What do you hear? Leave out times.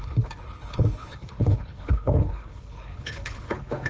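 Kitchen knife chopping into a whole santol (sấu) fruit on a stone surface: a series of irregular knocks as the blade strikes the fruit and the stone beneath.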